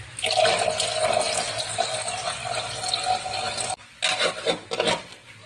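Tap water pouring into an aluminium kettle in a stainless-steel sink for about three and a half seconds, with a steady ringing tone from the filling kettle, then stopping. A few metal clinks follow as the aluminium lid is set on the kettle.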